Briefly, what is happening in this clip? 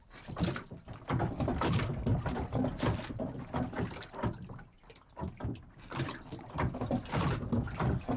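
A docked boat rocking: water splashing against the hull with dull knocks and bumps.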